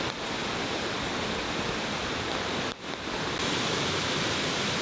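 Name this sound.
waterfall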